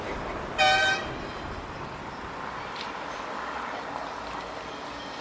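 A short horn toot about a second in, over the steady running noise of a vehicle.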